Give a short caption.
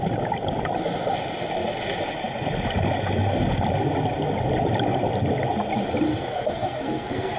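Muffled underwater noise recorded through a GoPro's waterproof housing on a scuba dive: a steady, dense crackling hiss with the highs cut away.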